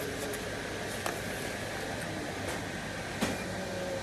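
Steady machine hum of a butcher shop's background, with a few light clicks and one sharper knock about three and a half seconds in.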